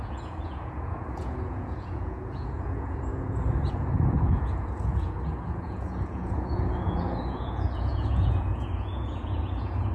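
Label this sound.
bird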